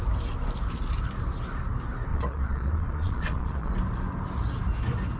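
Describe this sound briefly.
Birds calling faintly over a steady low background rumble.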